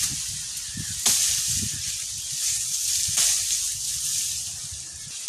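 Tall fodder grass stalks being chopped by hand with a blade: three sharp cracking strikes about two seconds apart, the last one near the end and the loudest.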